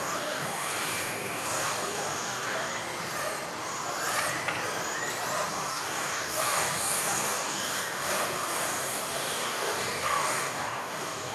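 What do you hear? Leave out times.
Several RC off-road buggies with electric modified-class motors racing together inside a sports hall. Their high motor whines rise and fall over and over as the cars accelerate and brake.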